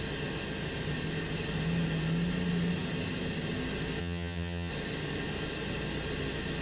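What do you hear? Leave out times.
Amtrak GE Genesis diesel locomotive running at the platform with a steady low engine hum.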